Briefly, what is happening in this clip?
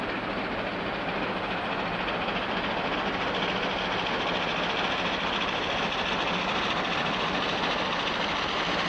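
Steam locomotive R761, a 4-6-4 Hudson, heard approaching from a distance.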